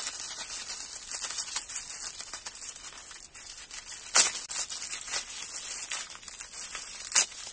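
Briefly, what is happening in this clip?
Thin plastic wrapper of an individually wrapped sanitary pad crinkling and tearing as it is opened and unfolded, with several sharper crackles along the way.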